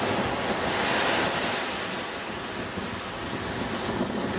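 Surf washing onto a sandy beach, with wind buffeting the microphone. The wash is fullest in the first two seconds, then eases a little.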